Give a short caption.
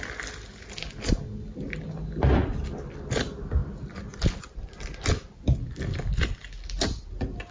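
Glossy slime mixed with foam beads being kneaded, squeezed and stretched by hand in a glass dish. It gives an irregular run of wet clicks, pops and crunches.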